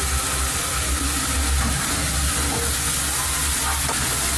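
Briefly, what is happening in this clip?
Onion, tomato and chile frying in butter in a pan, sizzling steadily while a wooden spoon stirs them.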